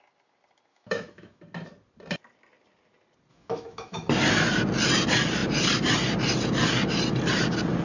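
A few short knocks and clinks from a steel food flask being filled and handled, then, from about four seconds in, an ice scraper rasping frost off the inside of a car windscreen in quick repeated strokes, much the loudest sound.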